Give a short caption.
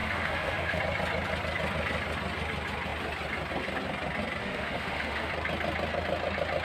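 Truck-mounted mobile rice mill's engine and huller running steadily while milling palay: a loud, even machine drone.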